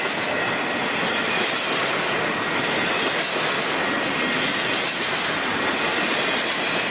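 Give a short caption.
Double-stack container cars of a freight train rolling past a grade crossing: steady rumble and clatter of steel wheels on rail.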